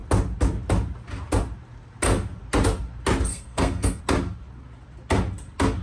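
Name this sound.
panel knocking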